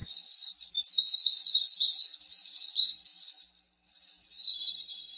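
Recording of small songbirds chirping and twittering, played back on a USD-Color portable audio player. A dense run of quick, high chirps lasts about three and a half seconds, breaks off briefly, then thinner, quieter chirps follow.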